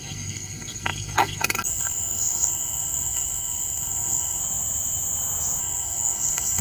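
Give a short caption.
Insects drone steadily at a high pitch.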